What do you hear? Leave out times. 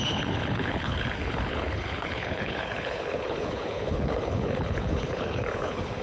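Wind rushing over the microphone and the rolling rumble of an electric Onewheel board travelling over paving, with a faint steady hum.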